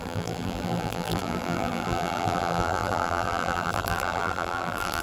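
Melbourne A-class electric tram running along street track, a steady rumble of steel wheels on rail under a low motor hum.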